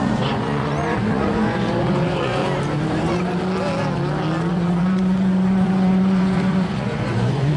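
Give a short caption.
Several race car engines running hard in a dirt-track race, their notes rising and falling through the gears as the cars accelerate and lift off, overlapping with no pause.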